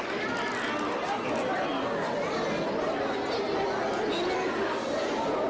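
A crowd of children chattering, with many voices overlapping at a steady level and no single voice standing out.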